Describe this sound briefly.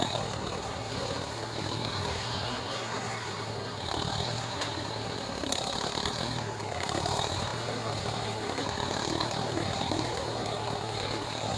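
Old farm tractor engine running steadily while digging out a pond.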